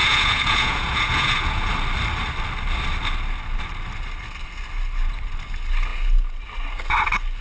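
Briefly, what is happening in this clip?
Mountain bike rolling fast down a loose, rocky dirt trail, heard from a helmet camera.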